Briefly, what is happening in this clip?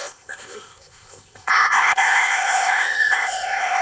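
Rooster crowing.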